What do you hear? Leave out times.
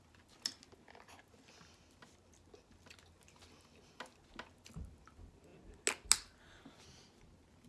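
Snow crab legs being eaten close to the microphone: shells cracking and meat being bitten and chewed, heard as scattered sharp clicks and cracks.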